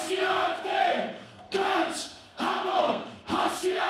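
Large concert crowd chanting in unison, a loud shout roughly once a second, each rising and falling in pitch.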